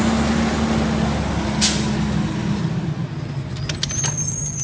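Republic Services garbage truck's diesel engine running as the truck moves off, with a short hiss of its air brakes about two seconds in. The engine drone fades over the last couple of seconds as the truck draws away.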